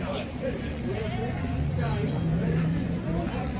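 Steady low rumble of an idling vehicle engine, a little louder about one and a half seconds in, under several people talking indistinctly.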